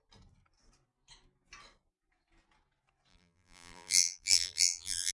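Rosy-faced lovebirds chirping: scattered faint chirps and clicks, then a quick run of four or five loud, sharp, high chirps about three and a half seconds in.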